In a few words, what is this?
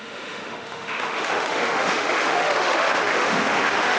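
applause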